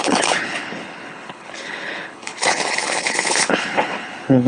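Tarot cards being handled and shuffled: a few soft clicks, then about a second of rustling card noise midway. A brief murmur of voice comes near the end.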